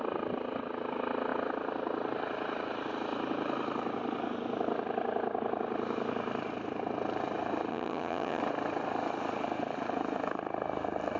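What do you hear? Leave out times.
Helicopter approaching and descending to a hover over a landing pad.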